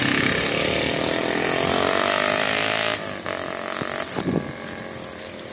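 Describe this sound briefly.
A motor vehicle passing.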